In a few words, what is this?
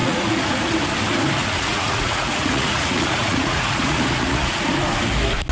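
water slide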